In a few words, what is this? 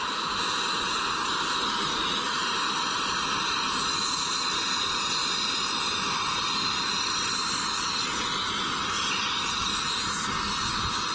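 torch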